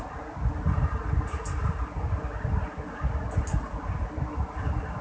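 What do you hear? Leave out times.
Low, uneven background rumble with a few faint clicks, and no speech.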